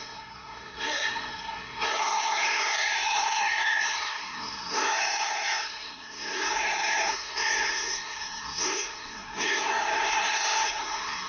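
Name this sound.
RC nitro engine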